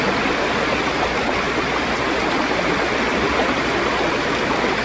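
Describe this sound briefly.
Mountain valley stream rushing, a steady, even water noise.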